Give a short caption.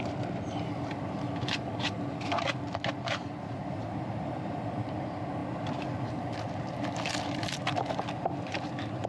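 Foil-backed Hardcast duct tape crinkling and crackling in scattered bursts as it is handled, peeled and pressed onto the furnace's sheet-metal cabinet, over a steady hum.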